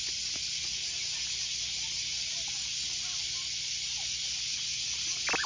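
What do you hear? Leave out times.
Chorus of cicadas buzzing as a steady high-pitched hiss.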